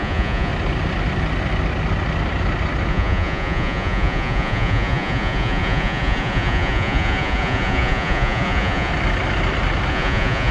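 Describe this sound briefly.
Steady rumble of idling diesel trucks.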